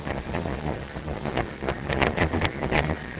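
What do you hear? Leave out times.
Wind buffeting the microphone on a ski tow boat running at speed, over the boat's engine and the rushing water of its wake.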